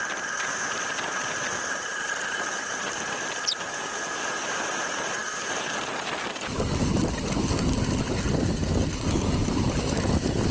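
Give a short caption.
Bicycle riding noise on a gravel path.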